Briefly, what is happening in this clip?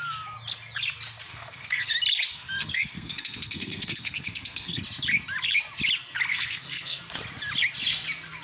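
Pet budgerigars chattering: a continuous stream of short, high chirps.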